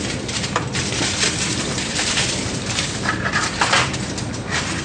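Pot of ribs bubbling at a simmer as the liquid boils down, with metal tongs clicking against the pot a few times, the loudest about four seconds in.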